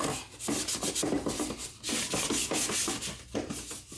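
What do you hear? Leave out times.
A rag rubbing and wiping inside an ATV's plastic tail-light housing, in short irregular scrubbing strokes.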